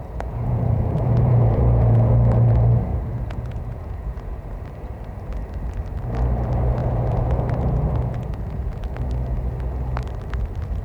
Polerady, Czech Republic - Insistent sound from the Best factory with rain
Recorded on a very dark wet October evening. The rain is hitting my coat, which leaks. Best make stone, tiles and concrete architectural products.
20 October